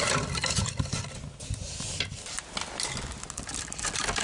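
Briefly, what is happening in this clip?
Wood fire of kindling sticks crackling and popping in a brick stove's firebox, an irregular run of small cracks and snaps.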